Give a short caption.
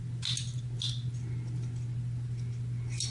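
Irregular small metallic clicks and taps of a brass Euro-profile lock cylinder being handled, its parts knocking against each other and against tweezers while the plug is worked back into the housing behind a shim.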